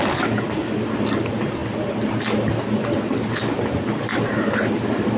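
Close-miked wet chewing of a mouthful of fish and rice, with a handful of sharp clicks.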